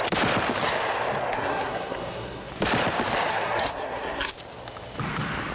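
Shotgun fired from the shoulder: a loud shot about two and a half seconds in, its boom rolling on for more than a second, after the long tail of a shot fired just before. A short click follows, then a fainter bang near the end.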